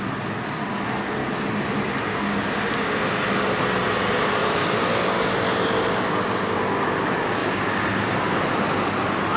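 Distant engine noise that slowly swells and then eases off as something passes by. A few short bird calls come near the end.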